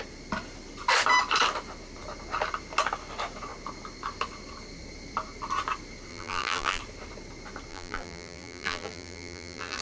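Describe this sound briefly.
Irregular clicks, knocks and clatter of a LiPo battery and its wiring being pushed and wrestled into an airsoft electric gun.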